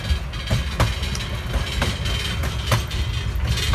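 Narrow-gauge railroad passenger car rolling along the track, heard from its open end platform: a steady low rumble broken by irregular clicks and knocks from the wheels on the rails.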